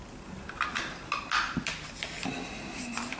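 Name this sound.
handling noise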